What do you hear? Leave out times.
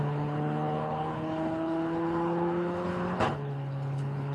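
Audi TT race car's engine at full throttle on track, heard from inside the cabin.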